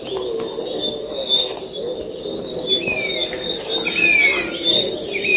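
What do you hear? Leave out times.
Outdoor ambience: insects chirring steadily.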